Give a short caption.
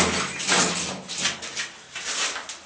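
Clattering knocks, rattles and scrapes of a metal-framed folding camp chair being handled and set up on a concrete floor.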